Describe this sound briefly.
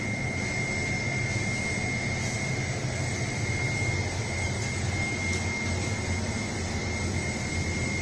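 Air bubble film making machine running: a steady mechanical drone with a constant high whine above it.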